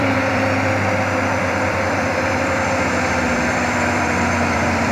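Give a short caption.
Heavy diesel truck engine working up a winding road under load, growing louder as it nears.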